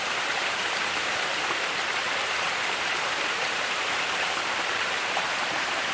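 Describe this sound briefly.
Small mountain stream and waterfall running over rocks, a steady rush of water.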